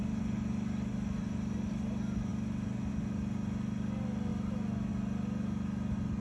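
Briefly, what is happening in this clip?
Engine of a small trackless park train running steadily as it pulls its carriages, a constant low hum heard from on board.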